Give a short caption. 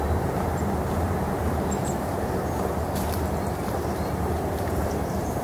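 Streetcar heard from inside the car while it runs along its track: a steady low rumble and hum, with a few faint ticks.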